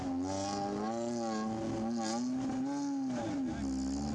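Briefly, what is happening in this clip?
Modified Maruti Gypsy's petrol engine revving up and down over and over as it is worked through a dirt off-road course.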